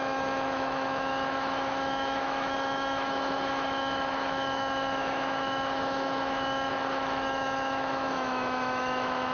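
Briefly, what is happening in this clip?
Brushless NTM 28-26 electric motor and 8x6 propeller of a TekSumo flying wing, heard from on board in flight.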